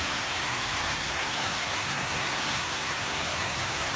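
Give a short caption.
Heavy rain falling steadily on a courtyard and on the leaves of garden trees, an even hiss.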